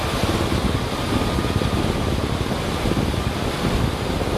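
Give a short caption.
A vehicle driving on a rough mountain road, with steady road and wind noise on the microphone.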